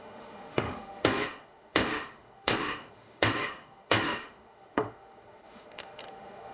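Hammer blows on a steel rivet setting tool held on a copper rivet through leather on a steel block: seven strikes about two-thirds of a second apart, the last one lighter, each with a short high metallic ring. The blows spread the freshly nipped rivet post over its washer before doming.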